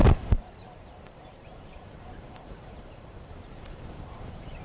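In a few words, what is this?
outdoor ambience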